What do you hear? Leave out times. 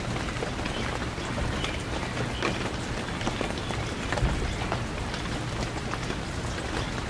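Steady rain falling, with scattered individual drops ticking sharply close by.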